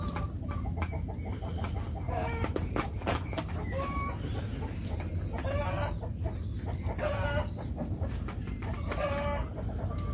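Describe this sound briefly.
Chickens clucking off-camera.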